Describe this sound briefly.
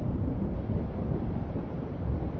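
Thunderstorm.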